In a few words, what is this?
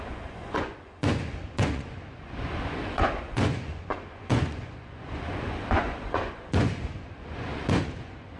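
fireworks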